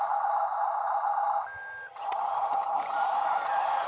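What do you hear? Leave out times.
Radio-controlled 6x4 dump truck's electric drive motor and gearbox giving a steady high whine while it tows two trailers.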